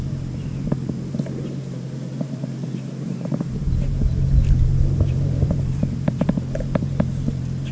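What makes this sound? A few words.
trolling motor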